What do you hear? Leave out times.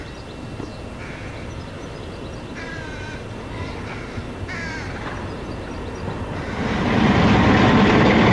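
MaK diesel locomotive V65.12 running as it moves along the depot tracks.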